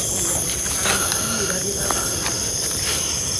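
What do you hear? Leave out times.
Insects, crickets among them, chirring in a steady high-pitched chorus over a low rumble.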